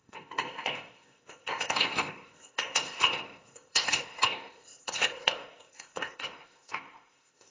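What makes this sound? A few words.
ratchet wrench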